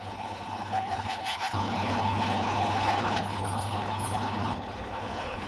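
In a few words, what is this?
lathe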